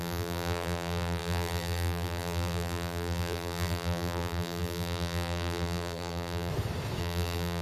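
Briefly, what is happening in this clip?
A freight train of enclosed autorack cars rolling past at steady speed: a continuous rumble of steel wheels on the rails, with high-pitched wheel squeal that comes and goes. Strong wind buffets the microphone.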